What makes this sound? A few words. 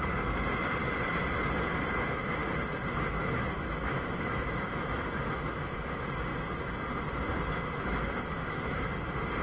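motorcycle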